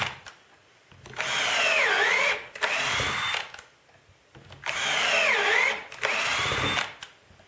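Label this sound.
power drill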